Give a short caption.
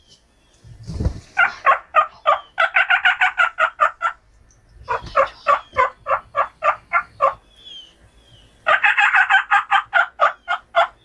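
Turkey yelping.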